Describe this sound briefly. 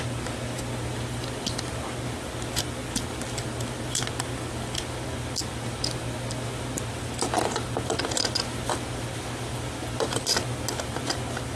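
Plastic Lego bricks clicking and tapping as they are handled and pressed together: scattered sharp clicks, with quick clusters of clicks in several places. A faint steady low hum runs underneath.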